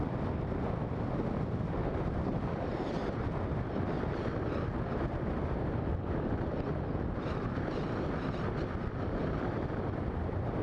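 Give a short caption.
Steady wind buffeting the microphone of a GoPro mounted on the outside of a moving vehicle, over the vehicle's road noise.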